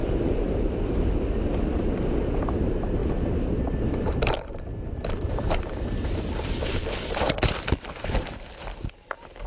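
Wind rushing over the microphone in hang glider flight. It drops off sharply about four seconds in, and scattered knocks and clicks follow.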